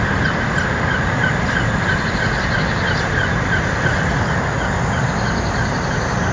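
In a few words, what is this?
generator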